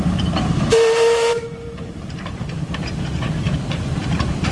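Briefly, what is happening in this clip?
1907 Fowler 0-6-2T narrow-gauge steam tank locomotive: a low rumble as it runs.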